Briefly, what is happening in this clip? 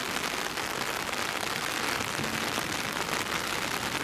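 Heavy rain pouring down steadily: a dense, even hiss.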